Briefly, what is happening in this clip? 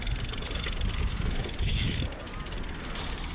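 Wind rumbling on a camera microphone during a bike ride, with a few sharp knocks from the bike or the camera mount.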